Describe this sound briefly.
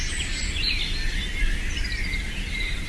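Many birds chirping and singing continuously over a steady low rumble.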